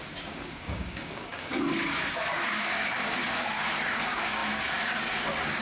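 A couple of faint clicks and a low knock, then a toilet flushing: a steady rush of water for about four seconds that stops just before the end.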